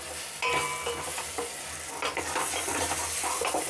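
Peas and tomato masala sizzling in a steel pot while a ladle stirs it, the ladle scraping and clinking against the pot several times with short metallic rings.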